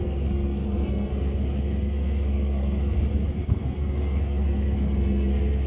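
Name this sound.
motor grader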